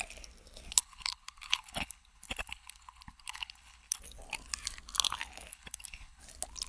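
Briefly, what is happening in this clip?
Wet chewing and mouth sounds right at a binaural microphone's ear.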